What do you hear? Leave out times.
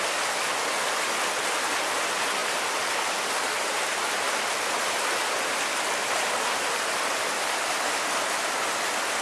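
Mountain stream water rushing steadily, an even, unbroken roar of flowing water.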